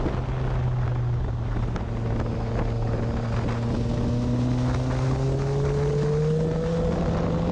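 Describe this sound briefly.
Sport motorcycle engine running under way.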